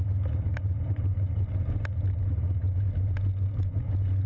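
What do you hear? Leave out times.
Steady low rumble of wind and ride vibration picked up by a GoPro camera mounted on a bicycle's seat post while riding, with many small clicks and rattles over it.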